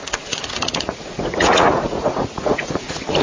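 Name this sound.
core drill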